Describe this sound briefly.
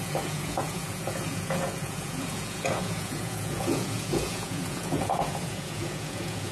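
Onion paste sizzling as it fries in oil in a non-stick pan, stirred and scraped with a spatula, with a few sharp clicks of the spatula against the pan.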